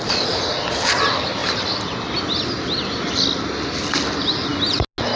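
Small birds chirping in short high calls over a steady outdoor hiss, with a sharp click early on and a louder click near the end followed by a moment of silence.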